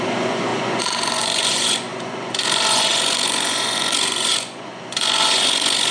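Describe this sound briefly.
Wood lathe running with a steady hum while a turning tool cuts the spinning rectangular mahogany bowl blank in three loud scraping passes.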